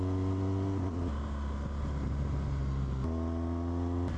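BMW R1200GS flat-twin boxer engine pulling at steady revs on the move. Its note drops lower for about two seconds from a second in, then steps back up.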